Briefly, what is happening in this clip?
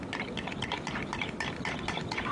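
A fork whisking raw eggs in an enamel bowl.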